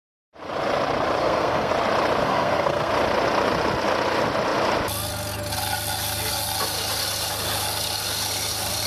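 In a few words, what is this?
engine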